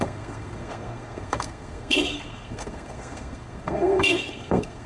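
A car horn toots briefly twice, about two seconds and four seconds in, with sharp knocks of hands on the car's body and door.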